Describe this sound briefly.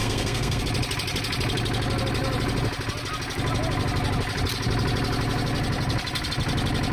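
Fishing boat's engine running steadily with a rapid, even beat, along with water splashing against the hull.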